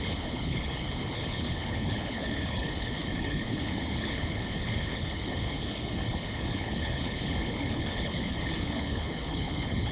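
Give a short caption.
Steady hiss from a trail camera's microphone.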